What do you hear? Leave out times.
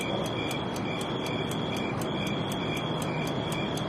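Night-time crickets chirping faintly.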